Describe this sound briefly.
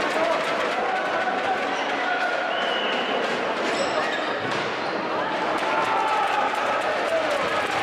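Handball bouncing and slapping on a wooden sports-hall floor as players dribble and pass, over the steady noise and shouting of the crowd in the hall.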